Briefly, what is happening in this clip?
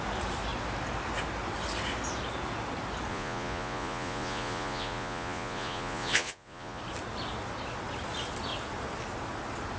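Blue jay landing on a plastic ground-feeder dish and picking through in-shell peanuts, giving scattered clicks and knocks of shells against the dish.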